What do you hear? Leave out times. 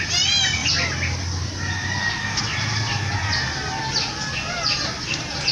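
Newborn puppy squeaking and whimpering in thin, high cries again and again as its mother licks it.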